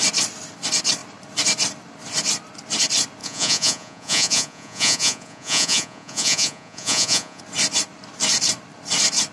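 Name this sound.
dough rolling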